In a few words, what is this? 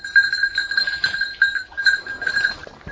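dog bell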